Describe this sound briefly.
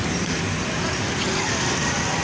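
Busy street traffic: motor rickshaw and motorbike engines running.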